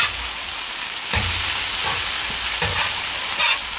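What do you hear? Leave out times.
Smash burger patties, potato wedges and onions sizzling on a hot flat-top steel griddle.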